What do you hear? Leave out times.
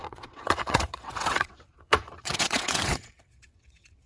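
Unboxing handling noise: a small cardboard toy box turned over and opened by hand, with sharp clicks and clacks and longer stretches of scraping and rustling packaging.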